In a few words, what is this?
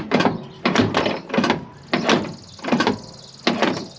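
trailer winch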